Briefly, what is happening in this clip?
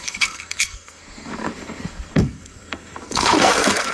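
Handling noises in a kayak: a few light clicks and a sharp knock against the hull.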